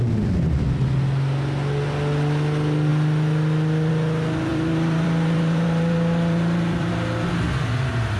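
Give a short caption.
Big-single-turbo Toyota 2JZ-GTE inline-six running hard on a chassis dyno.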